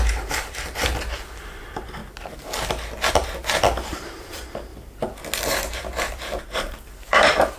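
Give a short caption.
Light knocks and clicks of wood being handled.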